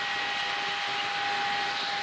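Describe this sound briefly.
A steady mechanical hum with a few held tones over a constant rushing noise, unchanging throughout.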